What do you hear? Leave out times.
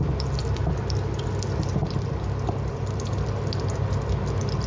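Butter melting and sizzling gently in hot oil in a nonstick pot while a wooden spatula stirs it, with scattered small scrapes and clicks. A steady low hum runs underneath.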